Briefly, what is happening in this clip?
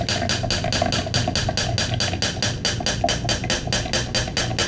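Blended berry juice trickling through a fine mesh strainer into a glass pitcher.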